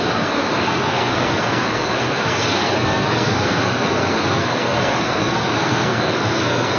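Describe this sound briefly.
Steady faint hiss of room tone and recording noise, with no distinct sound event.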